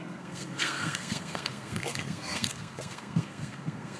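Footsteps on a concrete garage floor with scattered light knocks and rustles of handling; the car's engine is not running.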